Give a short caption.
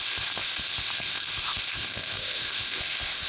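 Pork belly sizzling and crackling on an electric grill.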